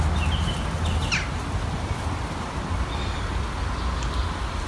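A few short bird chirps, one a quick downward-sweeping whistle about a second in, over a low steady rumble.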